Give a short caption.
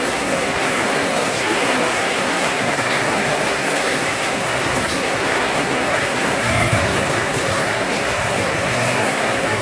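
Steady rain falling on wet paving: an even hiss, with scattered ticks of single drops.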